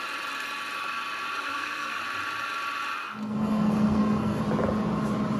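Bridgeport milling machine running with a steady whine, its end mill in a slot in steel angle iron. About three seconds in it cuts off abruptly and a steady low hum takes over, with light handling noise.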